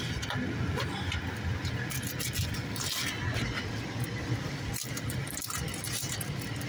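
Trading cards and a foil booster-pack wrapper handled in the hands: irregular small crinkles, rustles and card flicks, busiest around the middle and again about five seconds in, over a faint low hum.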